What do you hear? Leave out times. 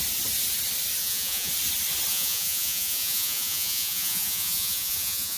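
Steam hissing steadily from the narrow-gauge steam locomotive Maid Marian, a Hunslet saddle-tank engine, with steam escaping low at its front.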